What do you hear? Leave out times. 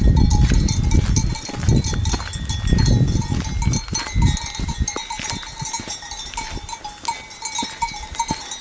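Bells worn by a flock of grazing sheep ringing continuously as the sheep move, with a bleat or two. Low rumbling bursts of wind on the microphone come and go.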